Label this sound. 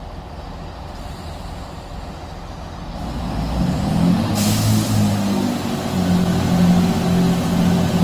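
diesel train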